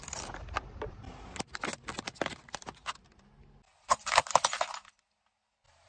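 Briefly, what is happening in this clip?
A car tyre crushing brittle plastic toys and crumbly objects: a run of about six short crunching and cracking bursts, each cut off abruptly.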